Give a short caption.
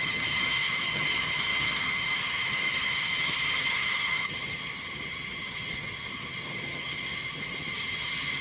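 Steady high-pitched jet turbine whine on an aircraft flight line, with several overtones over a low rumble.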